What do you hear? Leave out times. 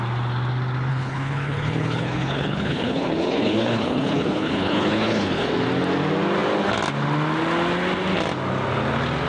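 Several performance cars accelerating hard away one after another, each engine's pitch climbing through the gears and dropping back at every shift.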